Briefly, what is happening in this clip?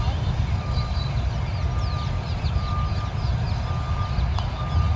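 A steady low rumble of wind on the microphone.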